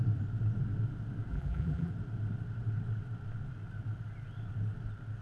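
Thunder rolling in the distance: a low rumble that slowly fades away.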